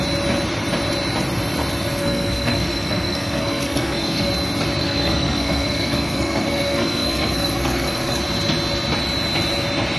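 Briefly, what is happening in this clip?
Heavy-duty CNC lathe turning a large steel cylinder under cut: a steady machine noise from the spindle drive and cutting tool, with a steady high whine over it.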